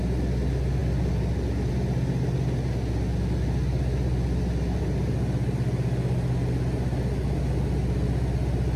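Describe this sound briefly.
A light aircraft's engine and propeller running at a steady, unchanging drone, heard loud from inside the cabin in flight.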